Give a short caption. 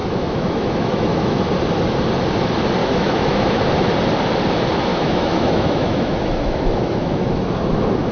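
Ocean surf.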